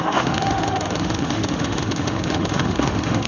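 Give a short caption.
Johnson outboard motor running at a steady idle with a fast, rattly ticking.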